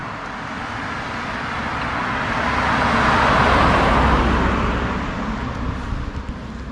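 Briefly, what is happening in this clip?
A van driving past on an asphalt street.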